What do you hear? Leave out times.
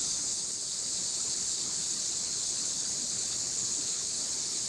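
Insect chorus in the forest: a steady, high-pitched hiss that holds without a break.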